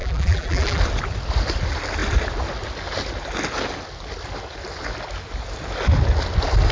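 Small lake waves lapping and splashing against a sloped concrete embankment, with wind buffeting the microphone; the wind rumble grows heavier about six seconds in.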